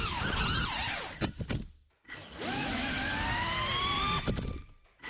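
GEPRC Cinelog 35 cinewhoop FPV drone's brushless motors whining, the pitch rising and falling with the throttle. Twice, about one and a half seconds in and again about four and a half seconds in, the throttle is cut: the whine drops away almost to nothing for about half a second, then spins back up.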